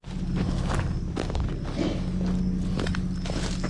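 Footsteps over dry leaves and twigs on bare ground, with one sharp snap about one and a half seconds in, over a steady low hum.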